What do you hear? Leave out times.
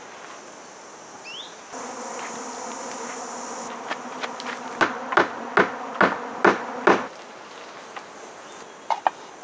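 Sharp wooden knocks in quick runs from work on a log platform.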